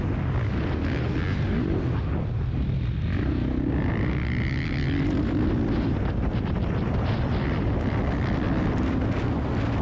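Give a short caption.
Motocross bike engine at race pace, heard from a camera mounted on the bike or rider, the revs climbing and dropping again and again as the rider accelerates and backs off around the track.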